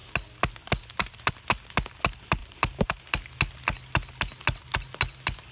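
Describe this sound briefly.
Carving axe hewing a green sugar maple spoon blank held upright on a chopping stump.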